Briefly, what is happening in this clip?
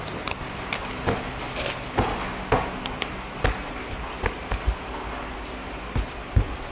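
Loose paper sheets handled and squared up, with a string of sharp taps and rustles as the stack is knocked on the desk.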